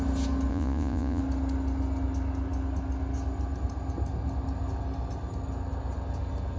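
CDOT GP40-3H diesel locomotive's engine running as it pulls a Shore Line East train away, with a strong low hum and the coaches rolling past. A steady engine tone fades about halfway through as the locomotive draws off.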